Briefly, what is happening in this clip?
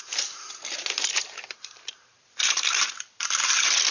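Battery-powered TOMY toy trains running on plastic track: a dense, crackly clatter of wheels and gears. It cuts in and out abruptly a few times.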